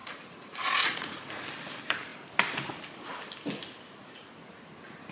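Handling noise as a cross-stitch project is packed away: a brief rustle about half a second in, then a few light clicks and taps.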